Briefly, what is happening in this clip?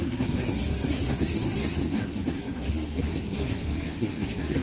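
Freight cars of a slow-moving train rolling past: a steady rumble and rattle of the cars, with the clickety-clack of steel wheels over rail joints.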